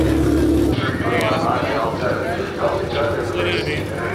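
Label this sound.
race car engine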